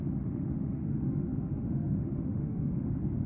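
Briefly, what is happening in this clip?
Steady cabin noise inside a Boeing 737-800 in cruise: the low rushing of engines and airflow heard from a window seat.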